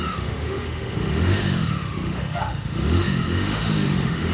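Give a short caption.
Hero Splendor motorcycle engines revving under load.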